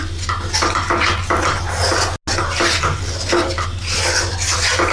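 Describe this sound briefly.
Wooden spatula stirring and scraping a thick, sticky tamarind-and-jaggery paste around a nonstick pan.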